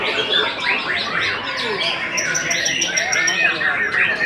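White-rumped shama (murai batu) singing a fast, varied stream of whistles, chirps and harsh chatter, overlapping with other birds singing at once.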